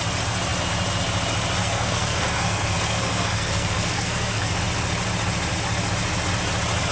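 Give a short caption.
1965 Studebaker Daytona Sport's V8 engine idling steadily, with an even low rumble and no revving.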